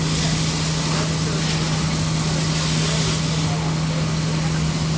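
An engine running steadily, a constant low drone with a light hiss over it.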